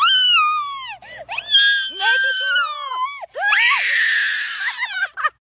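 A young boy screaming and wailing in several long, high-pitched cries, the one about three and a half seconds in harsh and rasping, all stopping abruptly near the end. He is crying out in fright after poking a frog.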